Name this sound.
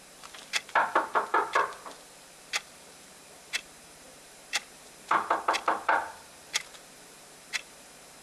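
alarm clock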